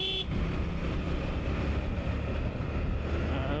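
Riding noise from a motorcycle on a road with traffic: a steady low drone from the engine, with road and air rumble at the rider's microphone.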